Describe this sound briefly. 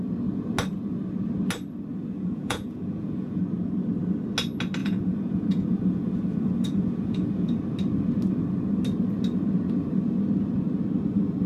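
Hand hammer striking a glowing billet of chainsaw chain on a steel anvil to set a forge weld.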